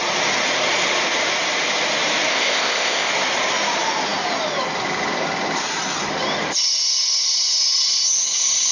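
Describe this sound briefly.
CNC machine tools milling and turning cast pump impellers: steady cutting noise with high, steady whines.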